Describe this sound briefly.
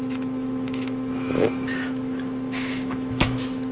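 Low, steady electrical mains hum.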